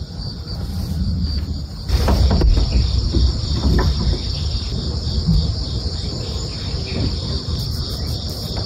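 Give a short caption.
Crickets chirring steadily in a high, finely pulsing trill.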